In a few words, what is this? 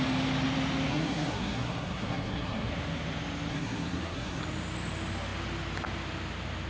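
fire truck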